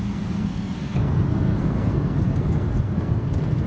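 Steady low rumble of an airliner's passenger cabin: jet engine and airflow noise heard from a seat, growing a little louder about a second in.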